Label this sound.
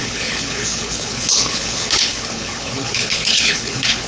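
spoon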